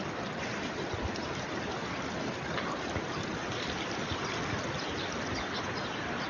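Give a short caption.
Steady rushing of running stream water.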